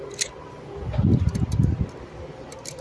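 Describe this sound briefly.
Low thuds and rustling as an electric snow blower's motor stator is handled.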